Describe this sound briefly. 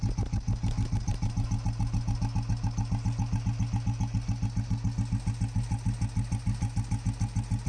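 A 1978 Royal Enfield Bullet 350's single-cylinder four-stroke engine idling, with an even, steady beat from the exhaust.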